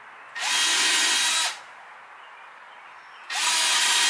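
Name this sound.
drill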